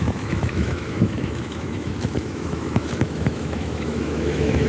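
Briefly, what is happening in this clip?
Cars passing one after another on the road, their engine and tyre noise swelling and fading, heard from a bicycle. Under them is the clatter of the bike riding over a bumpy grass verge.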